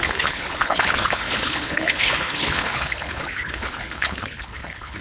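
Shallow muddy water trickling and splashing over churned mud, with scattered small splashes and squelches. It grows quieter toward the end.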